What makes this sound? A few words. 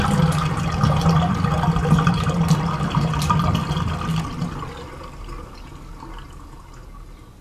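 water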